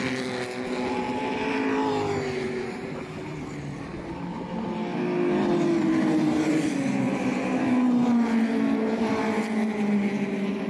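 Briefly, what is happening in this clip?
Racing car engines running hard on a circuit, several cars passing in turn, their engine notes climbing and falling in pitch as they accelerate, shift and go by.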